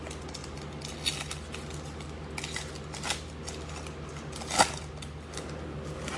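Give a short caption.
Panini Illusions basketball trading cards being shuffled through a stack by hand, each card sliding off with a short sharp snap, five or so in all.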